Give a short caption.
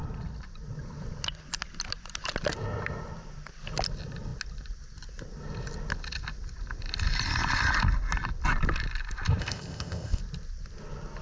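Water splashing and gurgling around a swimmer moving through the water, with irregular sharp clicks and knocks and several louder surges of splashing.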